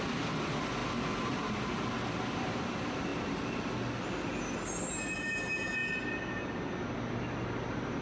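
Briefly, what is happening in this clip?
CAF rubber-tyred metro train pulling into the station and slowing to a stop.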